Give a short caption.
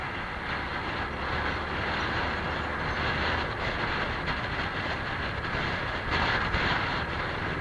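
Honda PCX scooter's single-cylinder engine being ridden.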